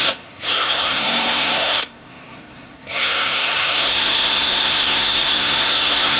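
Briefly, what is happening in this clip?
Hand-held electric drill boring small holes through a plastic jar lid, run in four bursts. Each burst spins up to a steady whine and winds down when the trigger is let go; the first and third bursts are longer than the others.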